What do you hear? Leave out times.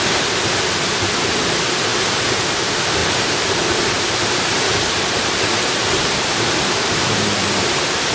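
Waterfall: a steady, even rush of falling water.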